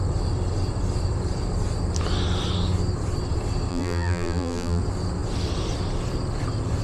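Steady chorus of insects shrilling, with a buzz that swells and fades about every three seconds, and a faint brief sliding sound about halfway through.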